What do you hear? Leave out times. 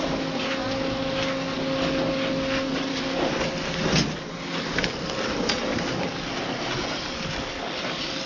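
Double chairlift at its loading station, its machinery humming with a steady tone, with scattered clicks and scrapes of skis on packed snow.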